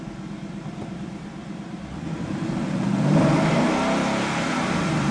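Ford Mustang GT's 5.0-litre V8 running, revved up about one and a half seconds in and held near 3,000 rpm, heard from inside the cabin. It runs with no knocking noise, a sign that the lifters and cams are getting enough of the fresh oil.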